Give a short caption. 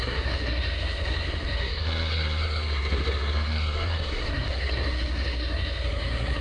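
Motorcycle engine running at low road speed, heard close up from a camera on the bike.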